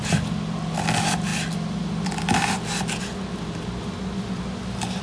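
Kitchen knife slicing a red onion on a wooden cutting board: a few crisp cuts, irregularly spaced about a second or so apart, some ending in a light knock on the board. A steady low hum runs underneath.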